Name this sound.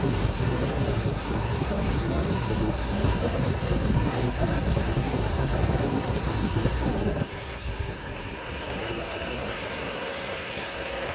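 motorized bicycle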